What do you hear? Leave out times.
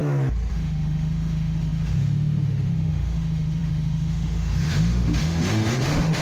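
Skoda Felicia 1.3 MPI four-cylinder petrol engine being revved over and over, its pitch rising and falling with each rev.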